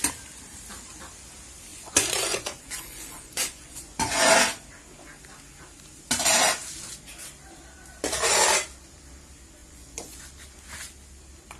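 Hoe scraping through a sand-and-cement mortar mix: four rasping strokes about two seconds apart, with faint clicks and scuffs between.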